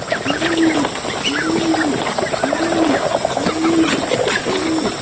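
A bird's low hooting call, rising and falling, repeated five times about once a second, with short higher chirps of other birds among them.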